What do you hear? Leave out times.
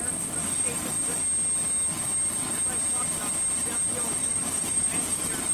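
Loud, steady outdoor crowd noise: many voices chattering over a dense hiss, with a steady high-pitched whine throughout.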